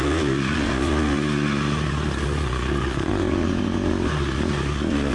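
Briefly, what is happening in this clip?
Enduro dirt bike engine revving hard.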